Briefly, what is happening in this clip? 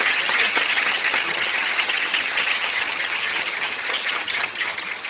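Studio audience applauding.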